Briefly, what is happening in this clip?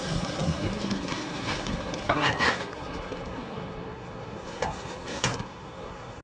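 Steady hiss of a hot flattop griddle under foil-wrapped salmon fillets, broken by several sharp foil crinkles and clatters as the packets are lifted off with tongs into a metal tub.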